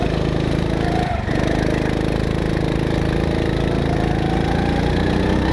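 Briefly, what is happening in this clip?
Go-kart engine heard from onboard, running hard under throttle.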